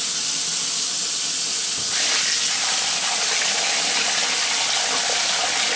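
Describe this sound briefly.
Water pouring steadily from a hose or tap into a wringer washer's tub full of clothes, filling it with rinse water.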